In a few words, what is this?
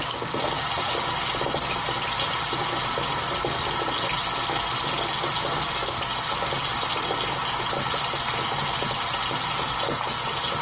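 water tap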